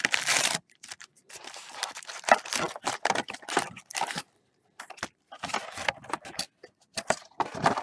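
Trading card packs in crinkly foil wrappers and their cardboard hobby box being handled: the packs are pulled out and stacked, giving irregular bursts of crinkling and rustling with short gaps between.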